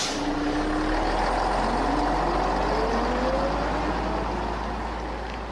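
Heavy bus engine starting up and accelerating away, its engine note rising in pitch under a loud rush of exhaust noise; it starts suddenly and fades out toward the end.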